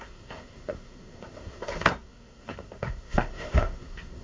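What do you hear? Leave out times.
Kittens tussling over a string toy: scattered light taps and scuffs.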